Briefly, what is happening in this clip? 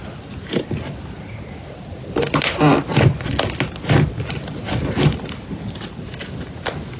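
Stiff clay slime being stretched, folded and squeezed by hand, giving clusters of soft crackles and small pops.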